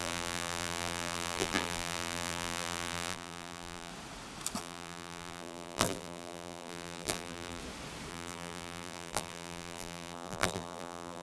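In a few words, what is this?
noise and knocks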